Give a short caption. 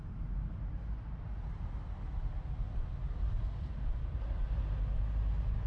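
Traffic noise with a heavy road vehicle's engine going by.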